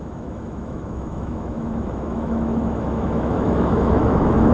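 A motor vehicle approaching, its engine rumble and hum growing steadily louder.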